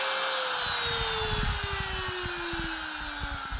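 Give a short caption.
Wood router motor running steadily.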